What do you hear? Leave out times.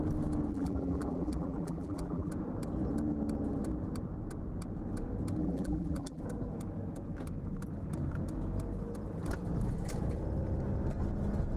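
A car's engine running and tyre-on-road noise, heard from inside the cabin while driving, the engine note falling and rising again as the speed changes.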